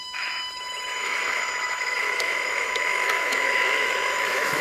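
Electric motors and gearboxes of RC scale off-road trucks running under load with a steady whine, tyres churning through deep mud as one truck tows the other out. The sound starts about a third of a second in and grows louder.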